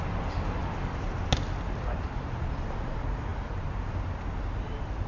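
A football kicked twice, a lighter strike about one and a half seconds in and a much louder one near the end, over a steady low rumble.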